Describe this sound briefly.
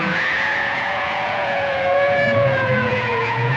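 Car chase: a Fiat 124 saloon's engine revving hard while its tyres squeal in long, wavering screeches as it slides through corners.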